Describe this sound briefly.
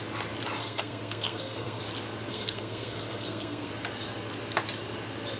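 Close-up eating sounds: scattered short clicks and smacks of chewing and of fingers picking at rice and food, about eight in all, over a steady low hum.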